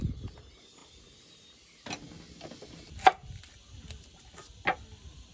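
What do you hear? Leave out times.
Chickens clucking.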